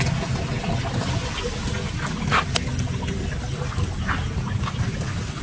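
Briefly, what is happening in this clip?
Runoff water trickling into a street storm-drain grate.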